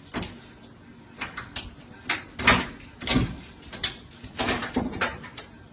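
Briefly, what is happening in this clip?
A cat's claws scrabbling, bumping and knocking against a wooden kitchen cabinet door and a microwave as it climbs into the cabinet.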